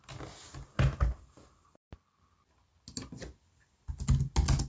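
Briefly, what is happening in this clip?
Typing on a laptop keyboard.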